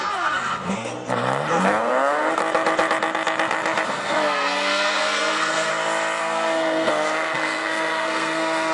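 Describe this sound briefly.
BMW E36's M52TU 2.8-litre straight-six revving hard during a drift.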